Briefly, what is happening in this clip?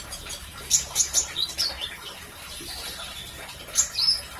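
Caged konin (kolibri ninja, a sunbird) chirping.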